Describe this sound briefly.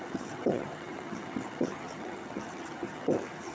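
Marker pen writing on a whiteboard: about a dozen soft, irregular taps and short scratches as the strokes of a word go down.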